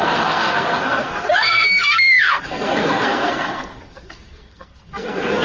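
Sitcom studio audience laughing. A single voice gives a short cry that rises and falls in pitch about one and a half seconds in. The laughter fades about three and a half seconds in and swells again near the end.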